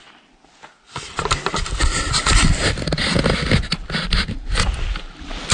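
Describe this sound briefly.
Footsteps crunching and scraping on hard, packed snow.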